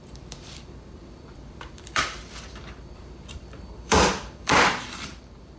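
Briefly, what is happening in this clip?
Heavy cleaver chopping through a whole raw chicken onto a plastic cutting board: about eight sharp chops at uneven intervals.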